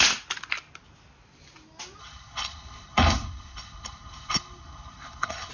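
Loose metal parts being handled on a manual transmission case as its detent bolts come out: a sharp loud clack near the start, a softer knock about three seconds in, and faint small taps and clicks between.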